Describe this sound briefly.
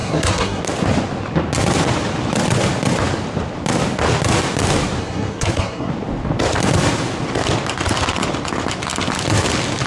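Fireworks going off.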